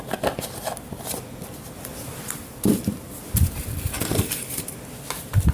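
Irregular clicks, taps and light knocks of paint bottles and painting supplies being handled and set down on a plastic-covered work table, with the loudest knock about two and a half seconds in and a few dull thuds after it.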